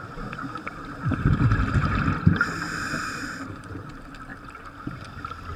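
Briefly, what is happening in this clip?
Scuba regulator breathing underwater.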